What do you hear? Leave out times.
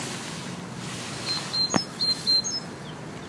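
European robin calling: two runs of quick, high chirping notes.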